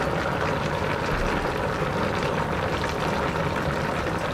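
A pot of vegetables and broth simmering, with a steady bubbling hiss, as a thick sauce is poured into it.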